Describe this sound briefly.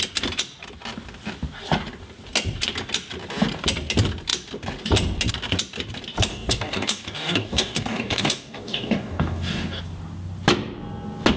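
Irregular run of sharp metal clicks and knocks from a Jeep Cherokee's axle and leaf spring being shifted with a strap to line the spring's pin up with the spring perch.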